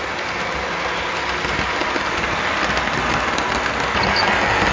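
HO scale model passenger train running along layout track, wheels rattling with small clicks over the rails, getting louder as it comes nearer.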